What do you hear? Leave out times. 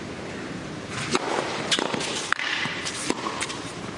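Tennis rally, the ball struck back and forth by rackets.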